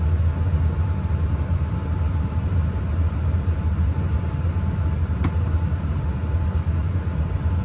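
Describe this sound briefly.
Steady drone of a laminar flow hood's blower running continuously, a low hum with a faint steady whine above it.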